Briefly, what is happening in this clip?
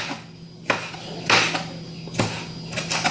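Kitchen knife cutting tomatoes on a plastic cutting board.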